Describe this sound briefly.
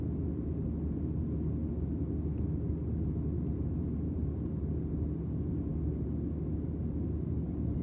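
Steady low rumble of a Boeing 737-700's CFM56 jet engines and the airflow, heard inside the cabin during the climb after takeoff.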